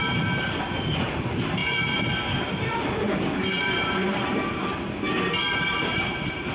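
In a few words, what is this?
locomotive bell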